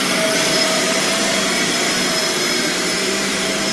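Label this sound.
vacuum cleaner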